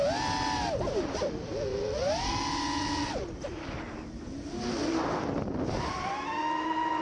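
The brushless motors and propellers of a Storm SRD 180 racing quadcopter, heard from its onboard camera: a whine that swoops up and down as the throttle changes and settles to a steady high note near the end, over a rush of air noise.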